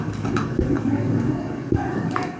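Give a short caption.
Screwdriver turning small screws into an LED bulb housing: scattered light clicks and ticks of the tip on the screw heads and the housing, with about three sharper knocks.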